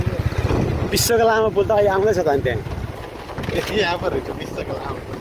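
Motorcycle engine running steadily while riding, a low rapid pulsing drone, with wind noise on the microphone.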